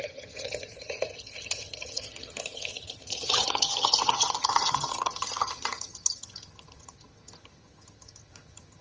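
Water poured from a kettle into a glass teapot over loose green tea leaves in a steel infuser basket. The pour splashes steadily, grows louder about three seconds in, then thins to faint drips about five and a half seconds in as the kettle runs short of water.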